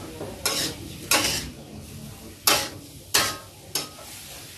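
Metal spatula scraping and knocking against a wok as tempeh is stir-fried, about five strokes spread over the few seconds, with low sizzling from the pan underneath.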